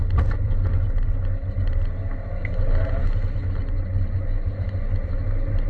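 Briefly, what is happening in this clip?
Ford Sierra Cosworth 4x4's turbocharged four-cylinder engine driving the car at rally speed on a gravel road, heard from inside the cabin, with a heavy steady low rumble, tyre and gravel noise, and scattered sharp clicks.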